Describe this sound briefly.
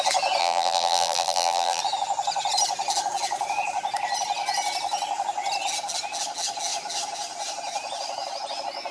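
Toads of the genus Rhinella calling: a continuous low trill of very fast pulses.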